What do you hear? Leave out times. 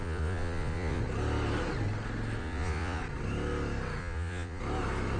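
Adventure motorcycle's parallel-twin engine running and revving up and down several times while riding a rough dirt trail, over steady wind and road noise on the helmet microphone.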